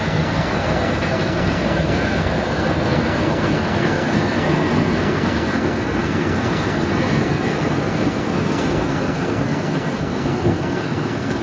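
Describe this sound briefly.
Small narrow-gauge diesel locomotive of a sugar-cane railway running steadily as it hauls loaded cane wagons along the track.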